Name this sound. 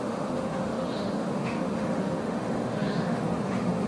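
bird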